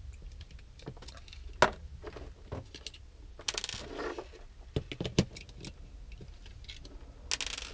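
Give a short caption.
Scattered sharp clicks and taps of a plastic 12-volt socket splitter and its cord being handled and pried open, with a couple of brief scrapes, over a steady low hum.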